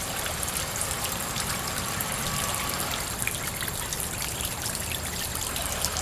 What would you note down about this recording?
A recording made of a fountain trickling water. Recorded with a Zoom H4n.